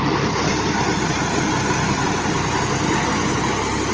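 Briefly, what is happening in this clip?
Piling rig's engine running steadily, with a few sharp knocks scattered through.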